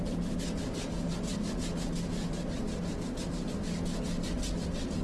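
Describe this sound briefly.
Paintbrush scrubbing acrylic paint back and forth on a canvas.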